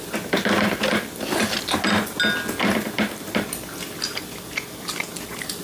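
Children chewing braised mackerel: a string of short, irregular wet mouth sounds for about three and a half seconds, then dying down.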